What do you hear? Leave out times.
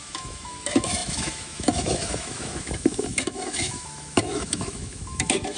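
A metal spoon stirring and scraping goose pieces and onions in a large aluminium pot, with irregular clinks of the spoon against the pot over the sizzle of the meat frying in its fat.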